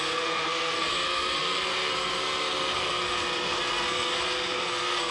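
Octocopter's eight electric motors and propellers whirring in flight, a loud, steady hum of several tones that drift slightly in pitch. A brief knock comes right at the start.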